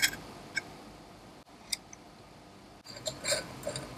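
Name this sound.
soldering iron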